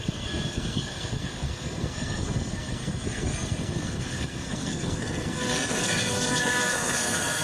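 Twin rear-mounted turbofan engines of a Bombardier CRJ regional jet whining steadily at taxi power as it taxis past. The sound grows louder and brighter about five and a half seconds in, and the whine tones slide slightly lower near the end.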